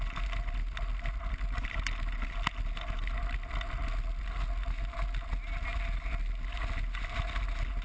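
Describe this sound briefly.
Wind buffeting a bike-mounted action camera's microphone during a fast ride down a loose gravel track, with the tyres crunching over gravel and the frame and camera mount rattling. It runs steadily.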